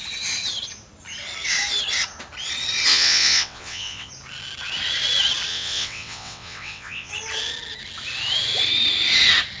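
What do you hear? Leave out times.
A tame bird of prey calling again and again at feeding time.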